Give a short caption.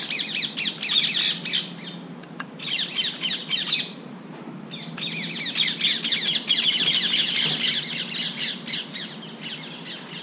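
Bird calls in rapid, chattering bursts: three loud runs of quick, high, scratchy notes.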